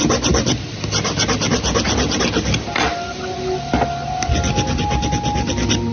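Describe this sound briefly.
A handheld rotary tool runs steadily on a small pipe fitting.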